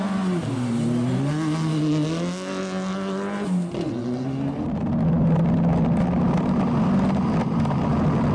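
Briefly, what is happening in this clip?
Rally car engines revving hard and falling back again and again as the cars drift through snowy corners.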